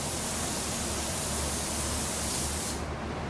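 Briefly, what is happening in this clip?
Gravity-feed spray gun hissing as it sprays clear coat over a car fender in long passes. The hiss cuts off abruptly as the trigger is released.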